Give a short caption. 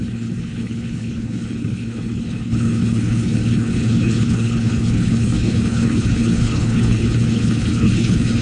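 John Deere 9860 STS combine's six-cylinder diesel engine running steadily under load while harvesting soybeans, a constant low hum.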